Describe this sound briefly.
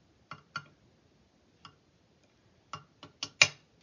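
Metal palette knife clicking and tapping against a craft media mat while mixing texture paste with ink: a few scattered clicks.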